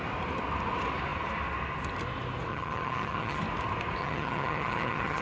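Steady machine drone, with a few faint clicks of a wire crimping tool being worked on crimp caps.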